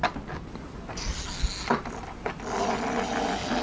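Small plastic clockwork wind-up motor of a toy car, whirring steadily as the released car runs along a table. A few sharp clicks come first as the car is handled and set down.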